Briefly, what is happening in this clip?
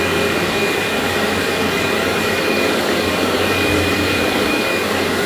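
Upright vacuum cleaner running steadily as it is pushed over carpet: a constant motor hum with a faint high whine.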